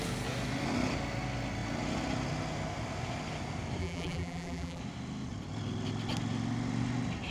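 KTM 890 Adventure R's parallel-twin engine running steadily at a low cruising speed on a gravel road, with wind and tyre noise.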